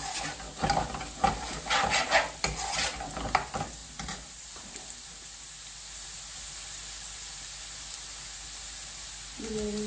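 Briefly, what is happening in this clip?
A metal spoon stirring and scraping onions frying in oil in a nonstick frying pan.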